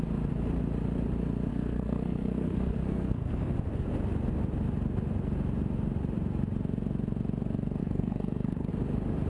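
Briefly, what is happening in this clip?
Motorcycle riding along at a steady pace, its engine running under a constant low rumble of wind and road noise on the camera's microphone.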